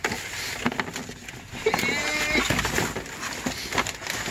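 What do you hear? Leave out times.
Cardboard boxes and packaging being handled and shifted inside a metal dumpster: scattered knocks, scrapes and rustles throughout.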